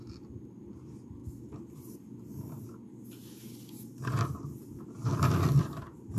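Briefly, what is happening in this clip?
Hands handling plastic Lego pieces: scattered small clicks and taps.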